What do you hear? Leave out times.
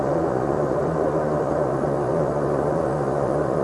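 Cummins diesel engine of a Ford forestry bucket truck running steadily at idle, with a constant low hum.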